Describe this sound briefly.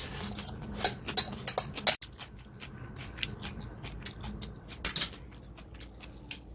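Someone eating bean sprouts mixed with radish salad from a stainless steel bowl with a metal spoon: chewing and crunching, with the spoon clinking and scraping against the bowl several times.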